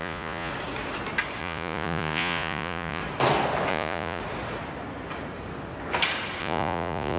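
Ice hockey play in an indoor rink: skates scraping and sticks clacking on the ice, with sharp stick and puck knocks and two louder bangs against the boards, about three and a half and six seconds in.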